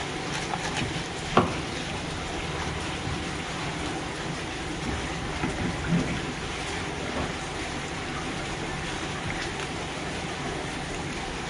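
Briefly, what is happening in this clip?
Steady rush of running tap water, with a few sharp knocks from the fish and knife being handled on the wooden cutting board.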